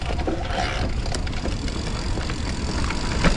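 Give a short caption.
Focus SAM2 enduro mountain bike descending a dirt trail.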